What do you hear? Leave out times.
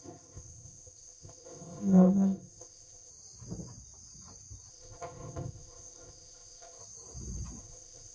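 Forest insects drone steadily at a high pitch.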